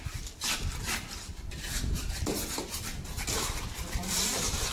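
Repeated scraping and knocking of hand tools working fresh concrete mix into steel cube moulds, with a sharper knock about two and a half seconds in.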